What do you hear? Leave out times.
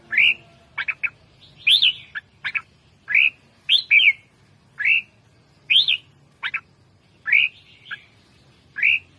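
Red-whiskered bulbul calling.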